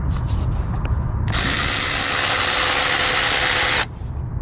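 Milwaukee cordless electric ratchet on a long extension, a few light clicks as the socket seats, then its motor whirs steadily for about two and a half seconds, spinning out a 10 mm screw, and cuts off suddenly.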